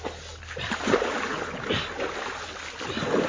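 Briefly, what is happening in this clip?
Irregular splashing and sloshing of shallow stream water as a man wades and plunges a woven basket trap into it to catch fish.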